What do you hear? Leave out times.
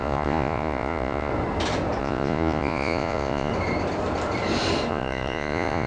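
Saikyo Line electric commuter train running into a station.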